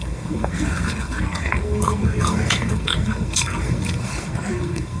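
A person chewing a crunchy snack close to the microphone: faint, irregular crunches and mouth clicks, with two sharper crunches near the middle, over a low steady hum.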